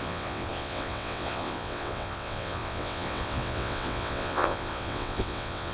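Small lake waves washing among shoreline boulders, heard as a steady rushing hiss, with two faint brief knocks near the end.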